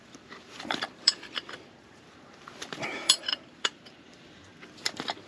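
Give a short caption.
Metal hand tools clinking and clanking against brake caliper hardware in irregular sharp hits, with short scrapes between them, as a seized caliper slide pin is worked on.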